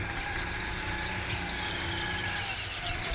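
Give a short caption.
Go-kart engine heard from on board the kart.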